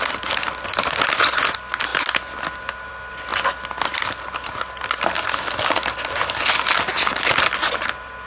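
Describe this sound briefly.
Plastic snack wrappers crinkling as they are handled and turned over, in several stretches of rustling with short pauses between.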